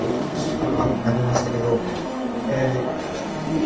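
A man's voice over a handheld microphone and the room's PA, over a steady noisy background hum of the hall.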